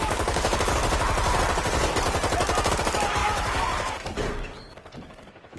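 Sustained automatic fire from several soldiers' rifles, a dense, rapid volley of overlapping shots. It drops away sharply a little after three and a half seconds in, leaving only faint scattered knocks.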